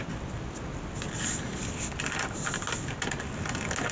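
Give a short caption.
Plastic film being peeled slowly off the back of Xyron adhesive, making a crackle of small ticks and clicks.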